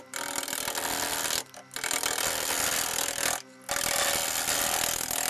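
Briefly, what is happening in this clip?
Gouge cutting into a spinning, bark-covered dried cherry blank on a wood lathe, roughing down the out-of-round piece.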